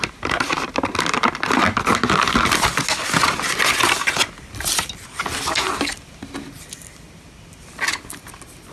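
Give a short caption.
Cardboard box sleeve and clear plastic tray of a cable's packaging rustling and crinkling as they are handled and slid apart, with small scratches and clicks.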